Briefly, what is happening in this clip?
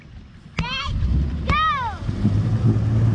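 Motorboat engine opening up to tow a skier.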